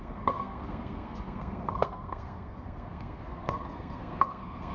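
Pickleball rally: paddles striking a hard plastic Dura 40 ball, four sharp hollow pocks about a second or so apart, the loudest near the end.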